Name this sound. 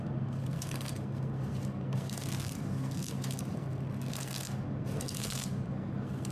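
bubble wrap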